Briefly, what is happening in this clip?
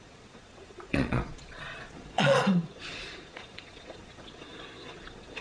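Mukbang eating sounds.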